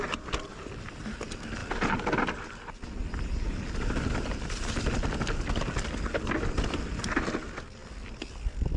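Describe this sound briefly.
Canyon Spectral 29 mountain bike riding down a leaf-covered dirt singletrack: tyres rolling on the dirt, with the bike clattering over bumps throughout.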